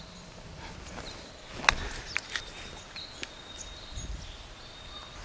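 A golf club striking a ball in a short pitch or chip, one sharp click about one and a half seconds in, with a few fainter clicks around it. Faint high bird calls sound in the background.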